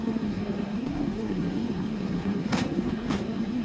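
Air fryer running with a steady low hum from its fan. Two light clicks about half a second apart near the end.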